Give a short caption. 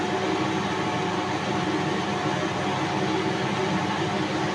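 Steady fan hum, as from the kitchen exhaust fan, running without change.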